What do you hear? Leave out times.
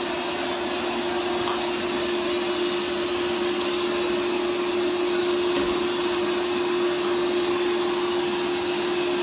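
Realme TechLife robot vacuum running across a hardwood floor: a steady whir from its suction fan and brushes, with one constant hum through it.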